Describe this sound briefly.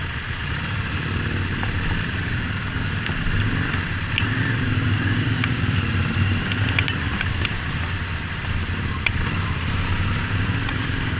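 Harley-Davidson Street 750's V-twin running steadily at a low road pace, with a few sharp knocks now and then.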